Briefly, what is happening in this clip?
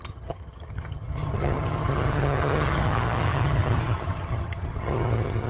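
Eating by hand: fingers mixing rice and fish curry on a steel plate, with chewing and mouth clicks.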